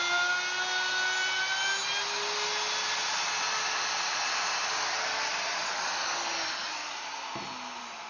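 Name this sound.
router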